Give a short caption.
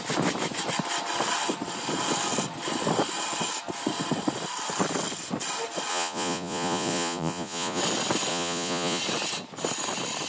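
A turning gouge cutting a spinning blank of glued bamboo chopsticks and epoxy resin on a wood lathe: a continuous rasping scrape with rapid, irregular ticks as the tool bites.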